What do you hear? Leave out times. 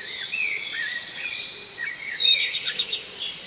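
Dawn chorus of several songbirds singing and calling over one another in high, twittering phrases, with a few sharper single calls.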